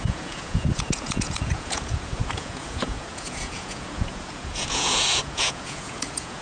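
Scattered light clicks of steel scissors being handled, then a short hiss of Rem Oil gun-oil aerosol sprayed onto the scissors' pivot about five seconds in, to free up the stiff, worn scissors.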